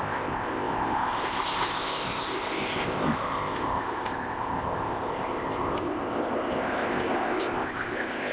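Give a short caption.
Road traffic.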